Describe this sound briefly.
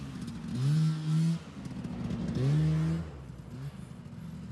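Two-stroke engine of a vintage John Deere snowmobile revved again and again in short bursts, its pitch climbing and falling each time.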